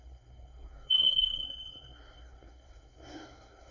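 A smoke alarm gives a single high-pitched chirp about half a second in, starting sharply and fading out over a second or so. A lone chirp like this is typical of a smoke alarm's low-battery warning.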